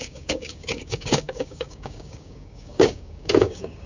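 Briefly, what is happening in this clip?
Cardboard toy boxes being handled.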